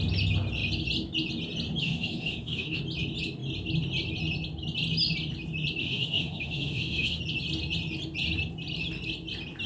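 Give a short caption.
A flock of young chicken chicks peeping continuously, many high chirps overlapping into one unbroken chorus.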